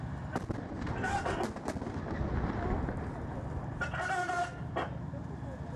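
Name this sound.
tank engine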